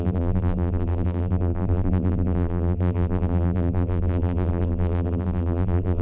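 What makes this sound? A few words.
wind noise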